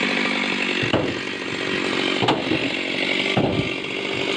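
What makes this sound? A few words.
chainsaw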